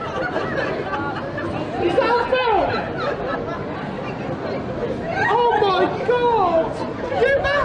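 Voices: a man exclaiming and talking in two louder spells, about two seconds in and again about five seconds in, over background chatter.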